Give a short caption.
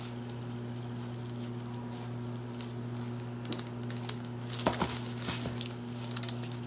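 A steady low hum, with faint scattered clicks and rustles from gloved hands handling a small painted figurine on wax paper.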